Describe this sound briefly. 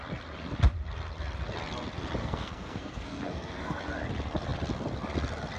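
Piston engines of vintage propeller warplanes running as they fly past.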